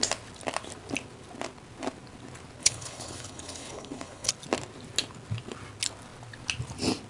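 Close-up eating sounds of rice and chicken gravy eaten by hand: wet lip smacks and chewing, heard as many short irregular clicks.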